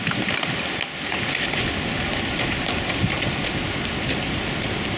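Cyclocross bikes accelerating hard across grass: a scatter of sharp clicks and knocks from the bikes, most of them in the first three seconds or so, over a steady outdoor hiss.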